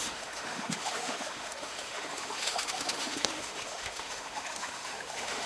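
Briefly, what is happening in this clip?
Paria River water trickling and flowing steadily, with a few faint clicks scattered through it.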